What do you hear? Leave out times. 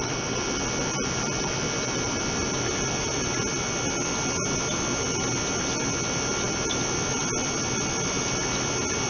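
Steady high hiss with a few thin steady whining tones and a low hum from a running small-pump liquid-circulation rig with an ultrasonic probe, as water streams through a glass vessel and spills into a stainless steel tray.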